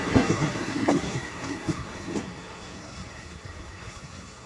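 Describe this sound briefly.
Czech class 814 RegioNova diesel railcar passing, its wheels clicking over the rail joints several times.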